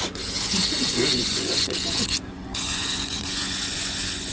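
Fishing reel clicking in a fast, continuous ratchet while a hooked striped bass is played on the rod, breaking off briefly about two and a half seconds in and then resuming.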